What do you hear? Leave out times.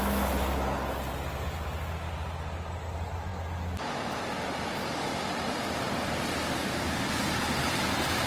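Heavy trucks passing one after another on a highway, each deep diesel engine drone and its tyre noise swelling and fading as it goes by, about four passes in all.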